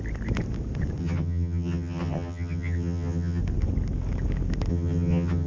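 Skis running down a snowy piste with wind rushing over the camera microphone: a steady low rumble with scattered sharp clicks throughout.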